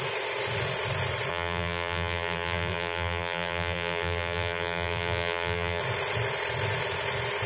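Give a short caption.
Industrial sewing machine running in free-motion embroidery, stitching through fabric stretched in a hoop: a continuous motor hum with an uneven pulsing low thrum.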